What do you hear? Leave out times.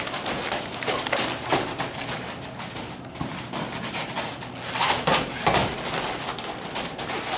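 Light-contact kung fu sparring between two fighters on padded mats: feet shuffling and scuffing, sharp breaths pushed out with the strikes, and light hits.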